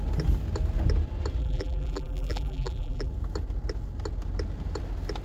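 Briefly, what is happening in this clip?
Car's indicator flasher ticking at a steady even rhythm, heard inside the cabin over a low steady rumble.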